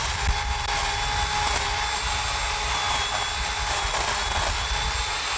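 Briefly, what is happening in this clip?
WORX 40V battery electric chainsaw motor spinning up with a rising whine and running steadily while the chain cuts into thin dry brush, its pitch dipping now and then as it bites.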